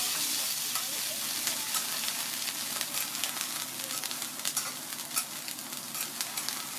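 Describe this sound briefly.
Food sizzling on a hot teppanyaki steel griddle under a metal dome cover.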